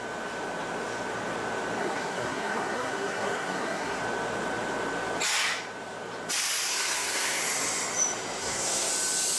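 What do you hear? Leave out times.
Ohmi Railway electric train pulling out of the station.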